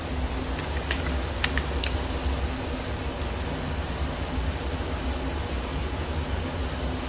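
A steady low hum, with a few faint clicks between a half and one and a half seconds in.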